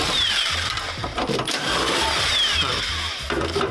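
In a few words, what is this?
power tool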